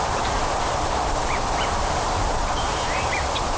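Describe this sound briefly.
Geese and ducks calling from a flock: short calls come in scattered clusters over a steady background din of many birds.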